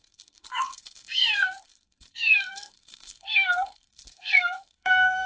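Cat meowing repeatedly: six short meows about a second apart, each falling in pitch, the last one longer and steadier.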